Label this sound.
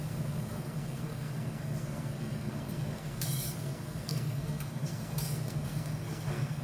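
sizzling garlic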